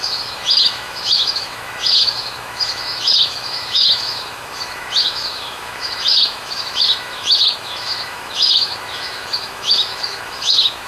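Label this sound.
bird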